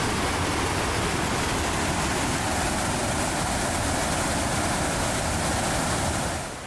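Small creek waterfall cascading over rocks: a steady, loud rush of white water that drops in level near the end.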